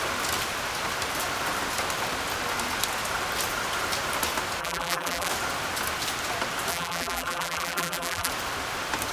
Berlin Bürknerstr., backyard window - strong straight rain
a strange straight and relatively strong rain is falling
(Sony PCM D50)